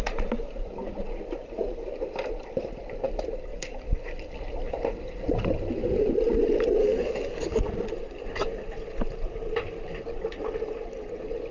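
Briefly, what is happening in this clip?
Underwater swimming-pool sound heard through a submerged action camera: a muffled, continuous rushing of water with a steady hum.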